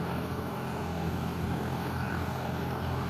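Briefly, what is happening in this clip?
Indo Farm tractor's diesel engine running steadily under load while pulling a disc harrow through soil.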